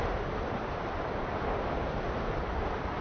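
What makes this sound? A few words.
volcano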